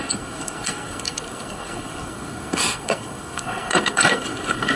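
Scattered metal clinks and knocks of tools and front strut parts being handled, a sharp clank at the start and a quick cluster of knocks about four seconds in, with quiet gaps between.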